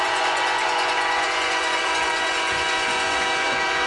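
A horn sounding one steady chord of several tones, held without a break.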